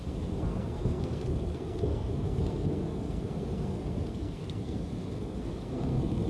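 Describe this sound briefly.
Thunder over steady rain.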